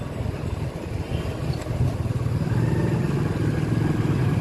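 Motorcycle engine running steadily under way, heard from the rider's own bike, with road noise.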